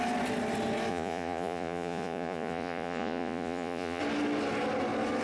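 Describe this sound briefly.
Several Legends race cars, powered by motorcycle engines, racing together at speed. Their overlapping engine notes rise and fall as the cars accelerate and lift through the turns.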